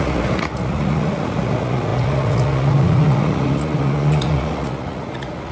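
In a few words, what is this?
vehicle engine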